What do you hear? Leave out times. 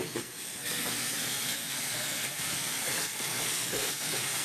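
Kitchen faucet running a steady stream into a sink, the water splashing as a pitcher and a mesh strainer are rinsed under it, with a few light knocks as they are handled.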